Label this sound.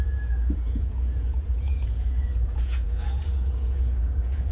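rooster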